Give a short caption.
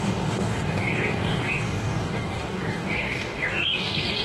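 Nightingale singing in separate short phrases of rapid repeated notes and whistles, with brief pauses between phrases.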